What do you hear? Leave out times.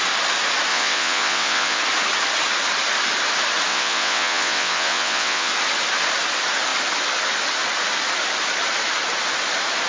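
Mountain stream rushing steadily over boulders in small white-water cascades.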